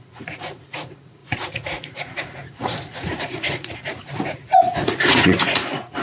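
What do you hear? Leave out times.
Two huskies, an adult and a puppy, play-wrestling: panting and snuffling with short dog vocalisations.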